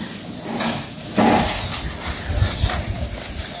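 Banana leaves rustling and crackling as they are folded around a tamal, with one sharper, louder crackle about one and a half seconds in.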